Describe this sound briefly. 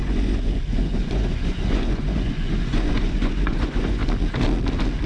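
Wind rumbling on the microphone of a mountain bike ridden along a trail, with scattered rattles and knocks from the bike over rough ground.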